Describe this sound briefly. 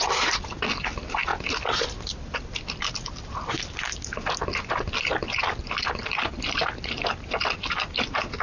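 Close-miked eating sounds: a thick, toasted pizza crust loaded with melted cheese bitten and chewed, in irregular runs of crisp crunching and wet chewing.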